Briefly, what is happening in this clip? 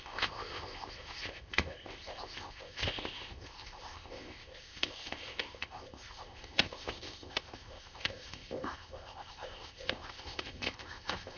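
Felt-tip marker scratching and tapping on paper as small flames are coloured in: faint, irregular strokes with occasional sharper clicks.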